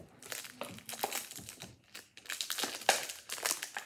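Foil wrapper of a Pokémon booster pack crinkling and tearing as it is pulled open by hand, in a string of irregular crackles that are loudest about three seconds in. The pack is stubborn and hard to open.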